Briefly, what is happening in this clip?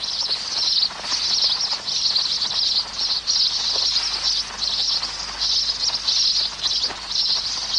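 Dense, unbroken high-pitched chattering of a red-billed quelea colony, mostly fledgling chicks calling insistently to beg food from the adults.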